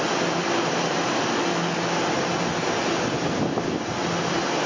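An EMU700 electric commuter train standing at the platform, its onboard equipment running with a loud, steady whir and a low hum that comes and goes.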